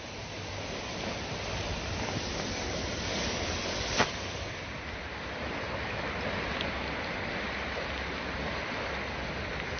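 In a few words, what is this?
sea waves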